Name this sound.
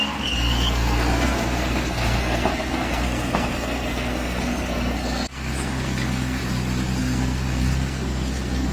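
diesel engine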